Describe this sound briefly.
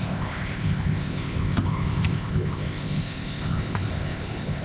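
Outdoor ambience: a steady low rumble with scattered faint, short high chirps.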